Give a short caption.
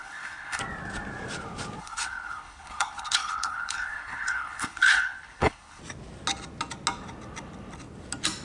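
A rag on a screwdriver scraping and rubbing inside a rusty tractor tie rod, with scattered clicks and two stretches of wavering squeak.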